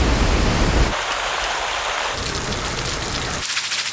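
Rushing water: a waterfall's heavy low rumble and roar for about the first second, then a steady water hiss. Near the end it changes to a higher, hissing lawn-sprinkler spray with a fast flutter.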